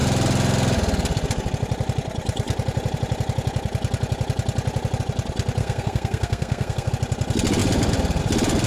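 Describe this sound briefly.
A mower's 10 hp petrol engine, just started on fast throttle, runs fast and steady.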